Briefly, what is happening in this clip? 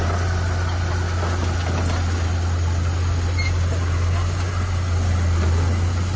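Diesel engines running steadily.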